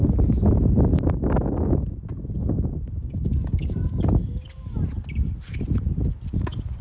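Tennis rally on a hard court: racket strings striking the ball in sharp knocks a few seconds apart, with scuffing footsteps and short shoe squeaks about halfway through, over a loud low rumble.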